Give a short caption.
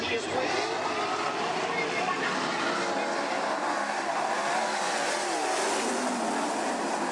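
A pack of 410 winged sprint cars racing on a dirt oval, many methanol-burning V8 engines running hard together at high revs, their pitch wavering up and down as they go through the turns.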